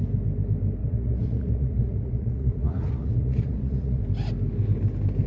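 Outboard engine of a rigid inflatable boat running steadily, a low pulsing hum.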